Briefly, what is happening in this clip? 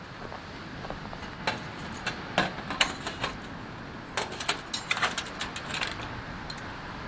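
Campfire of pine needles and split kindling in a small fire pit, crackling with sharp pops scattered throughout, heard over a steady rushing background.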